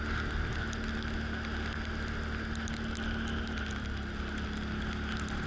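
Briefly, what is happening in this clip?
Can-Am ATV engine running steadily while being ridden, its pitch shifting a little a couple of times, over a steady wet hiss with scattered small clicks.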